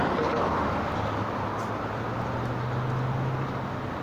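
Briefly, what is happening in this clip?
City road traffic: cars passing one after another, each swelling and fading.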